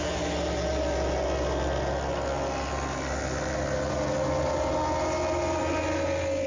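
Racing motorcycles passing at speed, their engines held at high revs and loud, with the pitch slowly falling as they go by.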